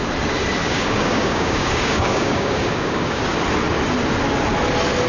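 Broad-gauge container freight wagons rolling past: a steady rumble and clatter of wheels on rail, with the wagons banging. A faint wheel squeal comes in near the end.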